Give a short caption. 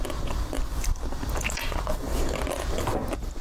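Close-miked biting and chewing of chocolate-coated bites with a creamy white filling: the chocolate shell crunches and crackles in quick, irregular snaps, over soft wet chewing.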